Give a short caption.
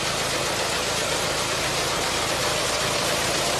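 The 10 hp diesel engine of a tracked mini rice combine harvester running steadily while the machine cuts and threshes rice, a loud, even mechanical din with no change in pace.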